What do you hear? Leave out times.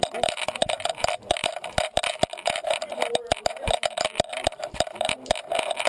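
Dense, irregular knocking and rubbing from a GoPro camera on a Great Dane's collar, jostling against the collar and the dog as he walks.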